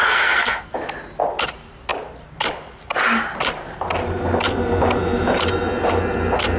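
Footsteps in heeled shoes walking briskly on a hard floor, about two steps a second, with two short breaths along the way. About four seconds in, a low drone and a ticking suspense underscore come in.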